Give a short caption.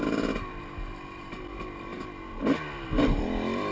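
Two-stroke dirt bike engine running under the rider.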